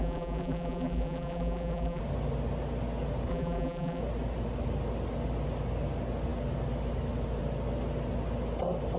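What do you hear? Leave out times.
Steady hum of a wire-coiling machine running in a workshop, with a few sharp metallic clicks and knocks scattered through it.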